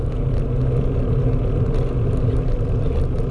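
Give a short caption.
Steady loud rumble of road vibration carried through a GoPro rigidly mounted on a moving bike's seat, with frequent sharp knocks and rattles as the mount jolts over the asphalt.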